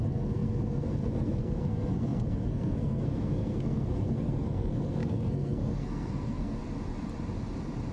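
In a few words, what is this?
car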